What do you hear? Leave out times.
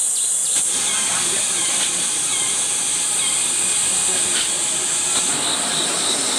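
Steady high-pitched insect drone.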